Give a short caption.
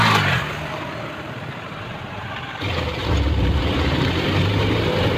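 City road traffic.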